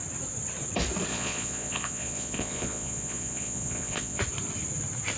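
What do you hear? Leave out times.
Steady high insect chirring, with a few scattered thuds and knocks as oil palm fruit bunches are hooked up on a pole and tossed onto a truck's load.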